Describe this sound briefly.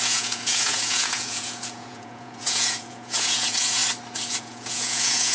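Slices of country ham laid one by one into a hot stainless-steel frying pan, each giving a short burst of sizzle.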